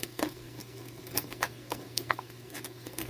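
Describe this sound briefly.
Nylon cable ties being pulled tight around 3D-printed plastic quadcopter arms: a scatter of faint, irregular ratcheting clicks and plastic handling noise.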